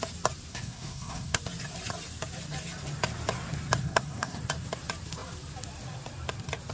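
A metal spatula scraping and clinking against a steel wok as chopped garlic sizzles in hot oil, with irregular sharp clicks from the spatula strikes over a steady sizzle.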